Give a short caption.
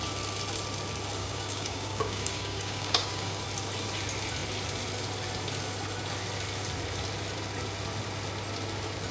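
Kabocha pumpkin dumplings (mashed pumpkin bound with potato starch) frying on low heat in a little oil in a nonstick pan, with a steady sizzle over a low steady hum. A few sharp clicks of wooden chopsticks touching the pan as the dumplings are turned.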